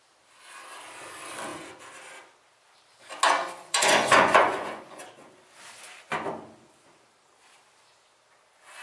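Metal speed square scraping and rubbing against the steel inner side panel of a Ford F100 truck bed as it is set in place for marking. It comes in several strokes, the longest and loudest about three and a half seconds in.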